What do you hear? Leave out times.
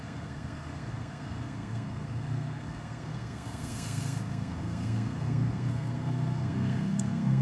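A low rumble that slowly builds louder, with a faint steady hum underneath.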